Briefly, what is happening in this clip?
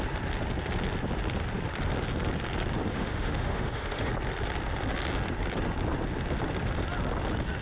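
Steady wind rushing and buffeting over the microphone of a camera on a road bike ridden at race speed, about 28 mph.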